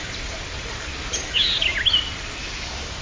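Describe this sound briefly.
Steady low hum under scattered short, high chirps.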